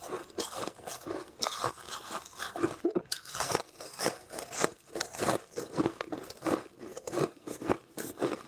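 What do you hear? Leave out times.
Shaved ice being crunched and chewed close to a clip-on microphone: a dense, irregular run of crisp crunches.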